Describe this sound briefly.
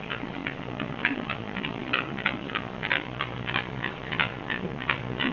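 A dachshund walking on a running PetRun PR720F dog treadmill.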